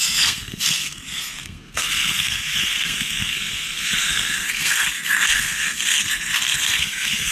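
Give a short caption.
Raw bacon sizzling on a hot griddle plate over a wood campfire.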